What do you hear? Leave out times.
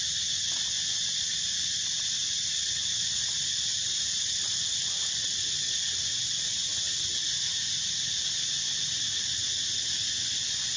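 Steady, dense drone of insects buzzing in chorus, high-pitched and unbroken.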